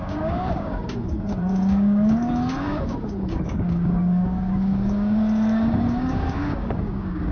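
Toyota Chaser JZX90's turbocharged straight-six revving hard on track, heard from inside the cabin. The engine note climbs about two seconds in, drops, then holds and slowly rises before falling again near the end.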